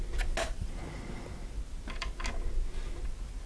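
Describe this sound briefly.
Cable and plastic handling inside a PC case: four sharp clicks.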